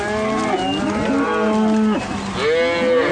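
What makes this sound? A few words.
buffalo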